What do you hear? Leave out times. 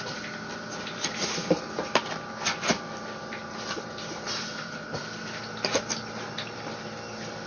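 A cardboard box being handled and folded by hand: scattered rustles, scrapes and light taps.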